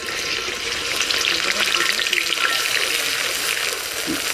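Onion paste frying in hot mustard oil in an aluminium karahi as a metal spatula stirs it: a steady, dense sizzle thick with fine crackles.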